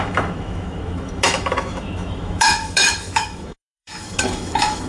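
A metal spoon clinks and scrapes against a stainless steel frying pan while stirring urad dal as it dry-roasts, in a series of short, ringing strikes. The sound drops out completely for a moment a little past the middle.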